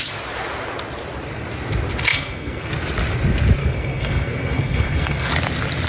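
Footsteps pushing through brush and dry leaves, with scattered twig cracks and rustles; the sharpest crack comes about two seconds in and a run of smaller ones near the end. A low rumble of wind on the microphone runs underneath and grows from about two seconds in.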